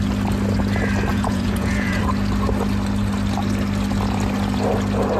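Water from the koi pond filter pouring and splashing steadily back into the pond, over a steady low hum.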